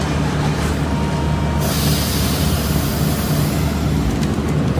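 Steady low engine hum of an idling vehicle.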